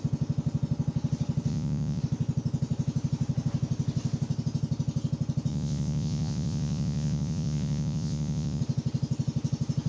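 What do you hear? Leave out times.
Engine of a small motorized outrigger boat running steadily at cruising speed as the boat travels.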